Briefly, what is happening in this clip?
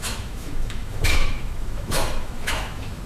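Sharp snaps of taekwondo uniforms (doboks) cracking with each punch and kick as two martial artists perform techniques together, about ten in irregular succession.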